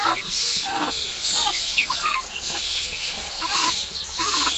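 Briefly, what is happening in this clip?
A flock of ducklings peeping.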